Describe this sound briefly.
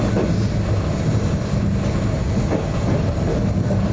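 Narrow-gauge Yokkaichi Asunarou Railway electric train running along the track, heard from inside the cab: a steady motor and gear hum over the rumble of wheels on rail.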